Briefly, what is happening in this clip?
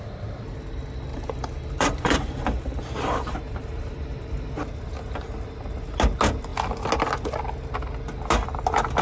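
Objects being handled: a series of sharp clicks, knocks and rattles in clusters.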